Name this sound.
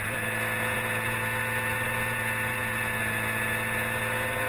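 motorcycle engine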